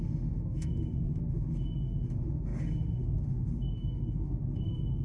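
Steady road and engine rumble inside a moving car's cabin, with the seatbelt warning chime pinging about once a second, a short high beep each time. The warning is sounding although the driver's belt is fastened, a fault the owner says the car has always had.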